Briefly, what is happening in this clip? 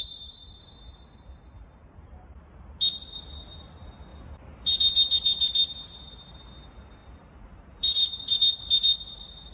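Molten referee whistles blown at full force, one model after another (Blazza.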